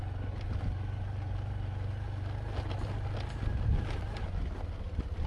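Motorcycle engine running with a steady low hum while riding over a rough, unpaved dirt track, with scattered knocks and rattles from the bumps, louder about three and a half seconds in.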